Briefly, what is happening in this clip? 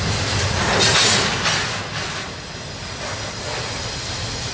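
CSX double-stack intermodal freight train passing close by: a steady rumble and clatter of steel wheels on the rails from the container well cars.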